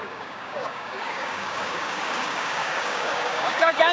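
A large pack of road racing bicycles sweeping past close by: a rushing whir of tyres on asphalt and spinning hubs that grows louder toward the end. A voice calls out near the end.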